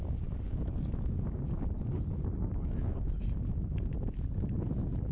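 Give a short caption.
Wind buffeting the camera microphone: a loud, steady low rumble.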